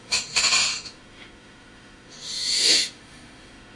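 A person's breathing close to a headset microphone: a short breath soon after the start, then a longer breath that grows louder and stops sharply about three seconds in.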